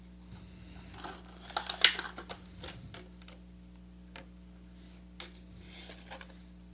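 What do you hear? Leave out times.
Light plastic-and-metal clicks and rattles of small parts being handled: a clear plastic screw organizer tray and loose screws.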